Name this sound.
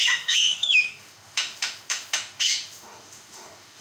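myna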